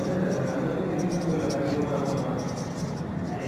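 Marker pen writing on a board: a run of faint, short scratchy strokes as words are written out by hand.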